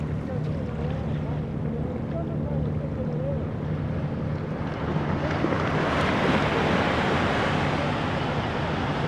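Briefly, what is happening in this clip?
Small waves lapping and washing up onto a sandy beach in a calm bay.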